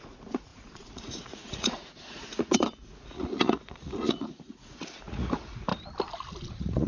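Scattered knocks, clicks and rustles of someone moving about in a plastic sit-on kayak, with a low rumble in the last few seconds.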